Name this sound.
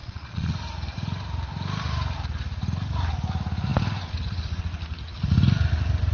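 motorcycle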